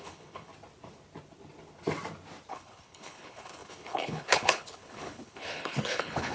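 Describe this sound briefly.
Hands rummaging among craft supplies.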